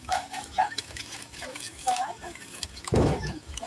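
Mostly near silence with a few faint ticks, then one short rustle or knock about three seconds in as a hand takes hold of an old bed's leg.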